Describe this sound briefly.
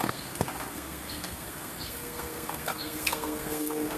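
Ground spice paste frying in hot oil in a pan, with a steady sizzle and many small crackles. A metal spoon stirs it through the oil.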